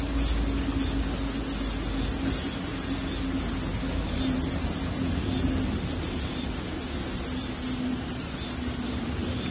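Steady high-pitched drone of insects calling, with a faint steady low hum underneath.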